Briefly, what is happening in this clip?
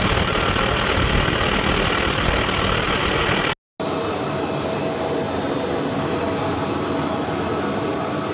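Steady, loud running noise of a puffed-snack food extruder line.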